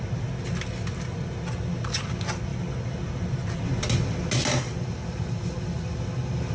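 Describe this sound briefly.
Kitchen cookware and utensils clattering and knocking.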